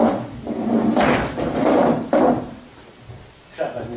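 Wooden chair moved across a stage floor, with a few knocks and scrapes; the heaviest knock comes about a second in.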